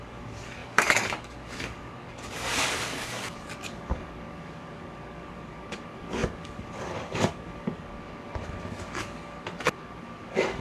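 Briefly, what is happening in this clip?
Eggplant being peeled into stripes with a peeler on a wooden cutting board: scraping strokes of the blade along the skin and knocks of the vegetable on the board.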